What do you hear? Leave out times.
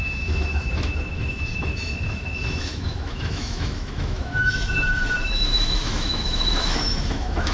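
Schindler Waggon AG Be 4/6 tram running, heard from inside the passenger car: a steady rumble of wheels on the rails with clacks over track joints.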